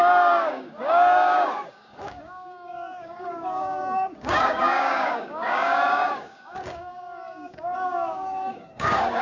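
Call-and-response mourning chant (noha): a lead singer sings a line, and a large crowd of men answers twice with two loud drawn-out chanted syllables. Sharp slaps of hands striking chests in unison come every couple of seconds between the lines.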